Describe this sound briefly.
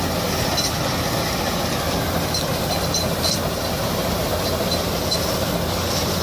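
Gill Preet self-propelled combine harvester running steadily while cutting mustard: an unbroken engine and threshing drone with a constant low hum.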